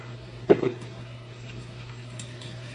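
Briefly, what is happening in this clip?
Spice containers being handled and set down.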